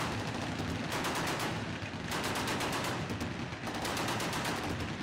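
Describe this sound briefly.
Several machine guns firing full-auto bursts at once, loud overlapping gunfire with hardly a pause.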